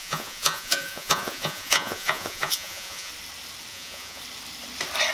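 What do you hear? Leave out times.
Ground meat sizzling in an electric skillet while a metal fork stirs and breaks it up, with a steady hiss of frying under irregular sharp clicks and scrapes of the fork against the pan.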